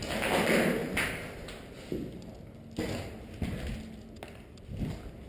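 Irregular footsteps scuffing and crunching on a concrete floor strewn with rubble, with a few soft knocks.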